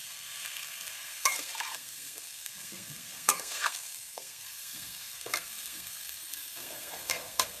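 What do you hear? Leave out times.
Cabbage, carrots and beef sizzling in a hot steel wok as they are stir-fried.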